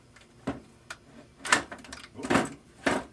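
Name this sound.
sling clip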